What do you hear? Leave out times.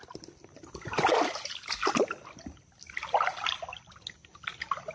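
Swamp water sloshing and splashing in irregular bursts as someone wades through it.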